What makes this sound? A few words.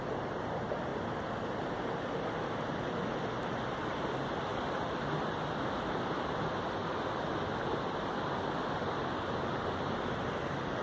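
river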